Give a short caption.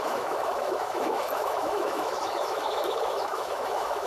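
River water flowing steadily.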